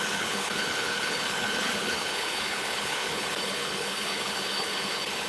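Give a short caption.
A running power tool working on brass lamp parts: a steady abrasive grinding noise with a faint whine.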